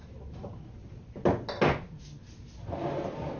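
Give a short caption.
Rummaging through a kitchen cupboard.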